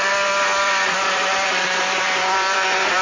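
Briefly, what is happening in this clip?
A cordless oscillating multi-tool with a carbide blade cuts through a screw in thin RV wall paneling. It makes a steady buzzing whine with a grinding rasp, running at a middle speed setting. The pitch sags slightly as the blade bears down.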